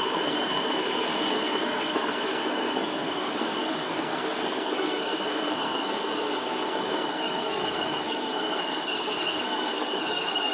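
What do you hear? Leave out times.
HILTI brushless hammer drill boring a 1.5-inch spade bit into a pressure-treated 6x6 post.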